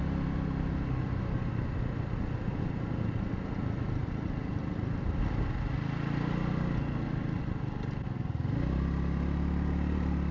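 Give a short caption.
Royal Alloy GT150 scooter's 150 cc single-cylinder engine running under way, with wind and road noise.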